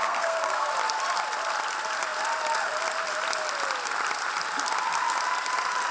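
Theatre audience applauding, dense clapping with voices whooping and cheering that rise and fall above it.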